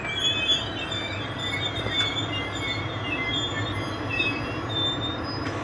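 SBB IC 2000 double-deck coaches rolling slowly past with their steel wheels squealing in several high tones over a steady low rumble. The squeal starts just after the beginning and stops near the end, with one short click about one and a half seconds in.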